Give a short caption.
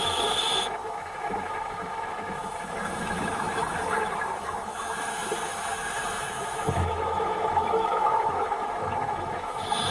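Scuba diver breathing through a regulator underwater.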